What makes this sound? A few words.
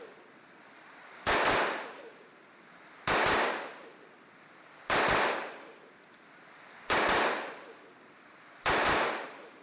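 rifle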